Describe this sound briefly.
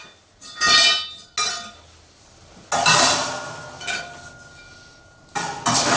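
Steel parts of a hitch cargo carrier and loose bolts and hardware clanking and clinking as they are handled and fitted.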